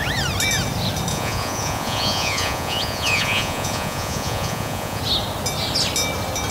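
Ambient soundscape: chirping, warbling bird-like calls and steady chime-like ringing tones over a constant low rumble.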